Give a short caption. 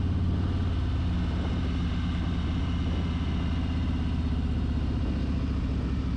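A 2020 Harley-Davidson Street Glide's V-twin engine running steadily as the bike is ridden at an even pace, with wind and road noise over it.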